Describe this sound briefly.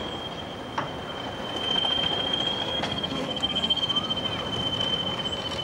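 Slow train of goods vans and a diesel locomotive rolling over the crossing, its wheels squealing in one long, slightly wavering high whine over a steady rumble.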